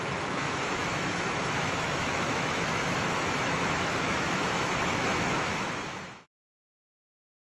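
A steady rushing hiss with no tone or rhythm, fading in at the start and cutting off sharply about a second before the end.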